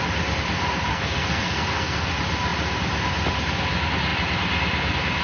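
Steady low rumble of running machinery, with a faint steady whine above it.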